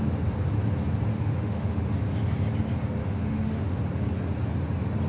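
Steady low motor hum, even in level, with no separate knocks or calls standing out.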